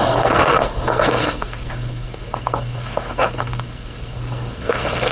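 Packaging and bubble wrap rustling and crinkling as boxed diecast models are handled. A burst of rustling at the start gives way to a quieter stretch with scattered small clicks and taps, and crinkling builds again near the end. A faint steady low hum sits underneath.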